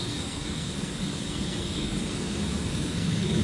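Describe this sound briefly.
Outdoor background noise.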